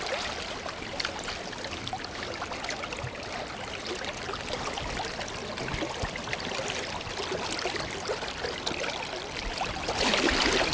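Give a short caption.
Shallow stream running steadily over rocks.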